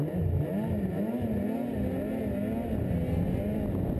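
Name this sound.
snowmobile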